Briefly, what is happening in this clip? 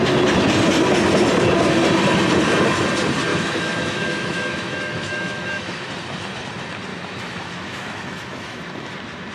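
Loaded freight train of tank cars and covered hoppers rolling past at about 25 mph, wheels clicking over the rail joints with a steady squeal from the wheels.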